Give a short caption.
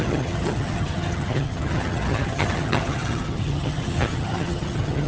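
Cabin sound of a 71-933 "Lev" low-floor tram on the move.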